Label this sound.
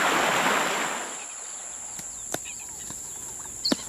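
waterfall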